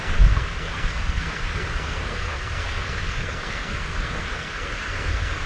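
Steady rush of running stream water, with wind buffeting the microphone in low rumbles and one stronger gust about half a second in.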